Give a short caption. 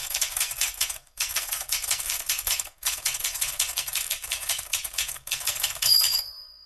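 Typewriter keys struck in fast runs of clacks, broken by short pauses.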